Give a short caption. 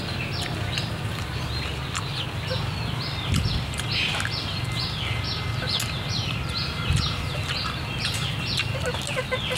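Chickens clucking.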